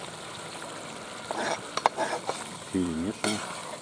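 Stew simmering and sizzling in a cast-iron kazan as freshly added potatoes and peppers are stirred in. A metal spoon scrapes and clicks against the pot, and a short low cry comes a little past two and a half seconds in.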